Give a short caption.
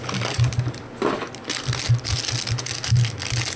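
Plastic wrapping on a box and pack of trading cards being torn and crinkled by hand, with scattered short rips and taps.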